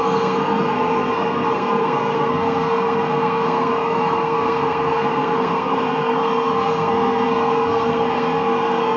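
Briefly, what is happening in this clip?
PDV 40 podiatry drill with dust suction running steadily while its sanding bit grinds callus off a heel: a constant motor hum with one steady tone over an even airy suction noise.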